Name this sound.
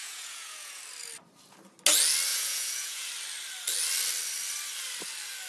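miter saw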